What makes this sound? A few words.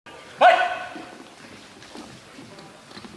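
sword clash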